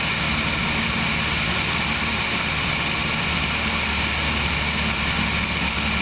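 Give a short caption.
Cessna 172's piston engine and propeller droning steadily in flight, with a hiss of air rushing over the wing-mounted camera.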